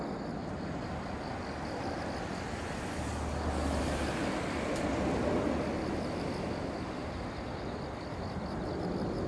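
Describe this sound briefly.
Boeing 747-8F freighter's four GEnx turbofans at climb power: a steady low jet rumble that slowly fades as the aircraft climbs away.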